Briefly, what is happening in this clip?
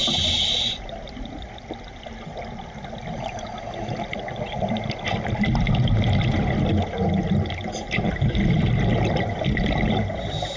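Scuba diver breathing through a regulator underwater: about four short hissing inhalations alternating with longer bubbling exhalations.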